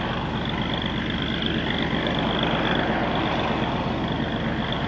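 A distant engine running steadily with an even low pulse.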